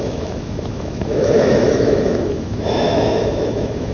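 A woman breathing audibly close to the microphone while resting in a yoga pose: two faint breaths, a longer one a little over a second in and a shorter, airier one near the end.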